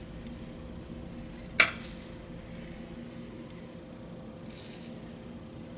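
Black and white sesame seeds trickling from a glass bowl onto a parchment-lined baking tray: a faint hiss in a few short spells. One sharp tap comes about one and a half seconds in and another right at the end, over a faint steady hum.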